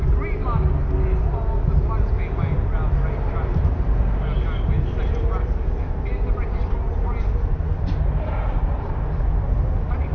british motorcycle grand prix 2022 ... moto grand prix free practice two ... inside maggotts ... dpa 4060s clipped to bag to zoom h5 ...
England, UK, 5 August 2022